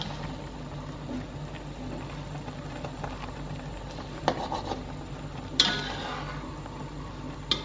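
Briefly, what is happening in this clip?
A metal spatula scrapes and knocks against a metal wok a handful of times.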